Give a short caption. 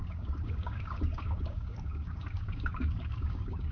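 Water trickling and gurgling as it drains through a pipe, over a steady low rumble.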